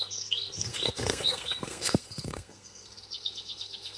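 Birds chirping: short falling chirps, then a rapid twittering trill near the end. A rustling noise with a sharp click about two seconds in sits alongside them, over a steady low hum.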